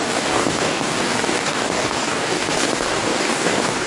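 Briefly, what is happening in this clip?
Rain falling steadily, a dense patter of drops on a surface.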